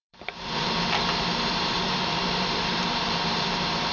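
Steady whir and hum of a single-stage phase-change cooling unit running as it chills the CPU. The noise sets in just under half a second in, with a couple of faint clicks in the first second or so.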